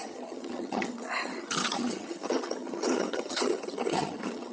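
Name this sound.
chewing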